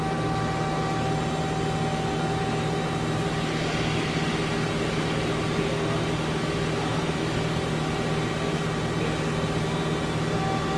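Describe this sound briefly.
Hyd-Mech S-23A horizontal band saw running through a cut in metal stock, a steady machine hum with a few faint ticks.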